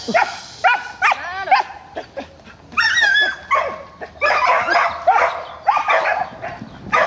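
A dog barking over and over in short, high barks, two or three a second, with a brief pause about a third of the way through.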